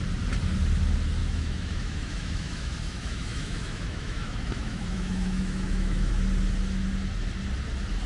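City street traffic: vehicle engines running close by over a steady hiss of road noise, with one engine's hum standing out for a couple of seconds midway.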